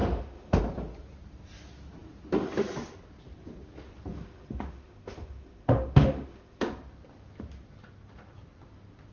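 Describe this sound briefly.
Plastic clunks and knocks from a Kärcher SE 5.100 washing vacuum cleaner as its motor head is lifted off the tank and set down on a tiled floor. The knocks come one at a time.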